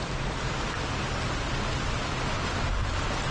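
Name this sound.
rain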